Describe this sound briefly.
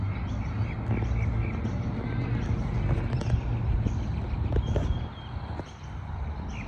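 Outdoor ambience with birds chirping over a low background rumble.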